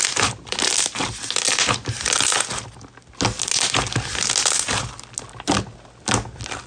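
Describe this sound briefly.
Thick white glue-base slime with mixed beads, stretched, folded and pressed by hand, making irregular bursts of sticky crackling and tearing sounds with short pauses between handfuls.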